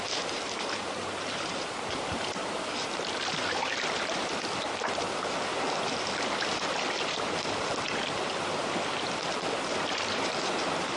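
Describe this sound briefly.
River water flowing and lapping.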